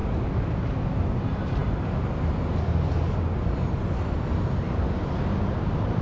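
Steady low rumble of wind buffeting the microphone, with city street traffic noise behind it.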